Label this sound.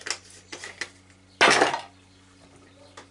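leather rubbing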